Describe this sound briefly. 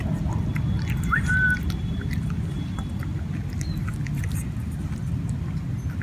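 A puppy eating boiled rice and chicken from a stainless steel bowl: wet chewing and small scattered clicks of mouth and food against the bowl, over a steady low background rumble.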